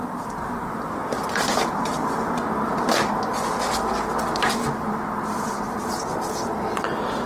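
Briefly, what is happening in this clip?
Small clicks and rustles of hands handling small plastic parts on a workbench.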